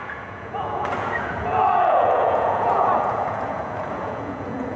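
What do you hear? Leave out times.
Sounds of a badminton match.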